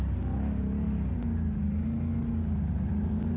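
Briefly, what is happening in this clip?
Can-Am Renegade 1000 ATV's V-twin engine running under way, its revs rising and falling with the throttle, with a few brief knocks.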